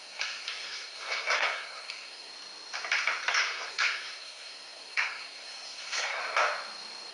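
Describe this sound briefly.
Cat batting a ball around a circular plastic track toy.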